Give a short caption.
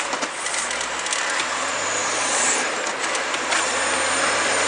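Car interior running noise as the car pulls out and gathers speed: engine and road noise growing louder.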